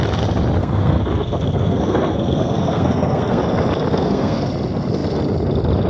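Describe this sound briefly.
Steady wind buffeting the microphone, mixed with the engine drone of wooden fishing boats motoring past on the water.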